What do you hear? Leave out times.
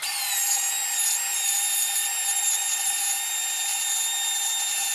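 High-speed rotary tool with a carbide burr grinding down a weld bead on cast aluminum, a high-pitched whine that stops and starts a few times.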